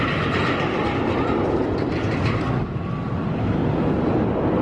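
Arrow Dynamics mine train roller coaster running along its steel track: a steady rumble of the train's wheels on the rails, with extra hiss over the first three seconds or so.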